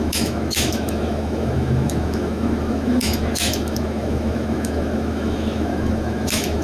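Hairdressing scissors cutting short hair, five sharp snips: two quick pairs and then a single snip near the end.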